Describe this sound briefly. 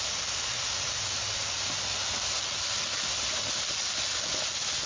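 Cut opo squash sizzling steadily in hot oil in a wok over high heat.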